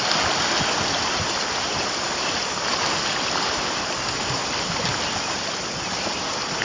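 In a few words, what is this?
sea waves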